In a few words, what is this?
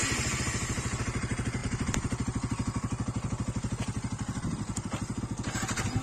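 motorcycle engine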